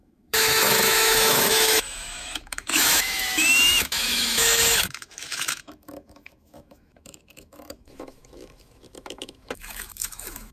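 Power drill running in several bursts of about a second each during the first half, drilling into the plastic battery box. After that come light clicks and rattles of small screws and hardware being handled.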